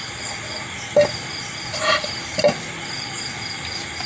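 Two short knocks about a second and a half apart, the second louder, as an aluminium cooking pot is handled and set down on the floor. A faint steady high-pitched drone runs underneath.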